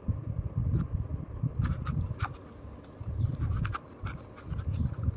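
Handling noise from a stiff paper cutout and foil-wrapped chocolates: irregular low thumps and knocks, with scattered sharp crinkles and clicks from the wrappers.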